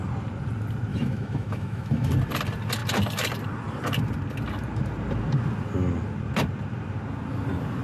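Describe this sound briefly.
Engine and road noise inside a car's cabin: a steady low rumble while the car drives slowly in traffic.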